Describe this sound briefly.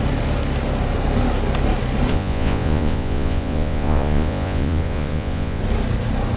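Honda ATV's single-cylinder engine running as it is ridden along a dirt trail, its pitch rising and falling with the throttle.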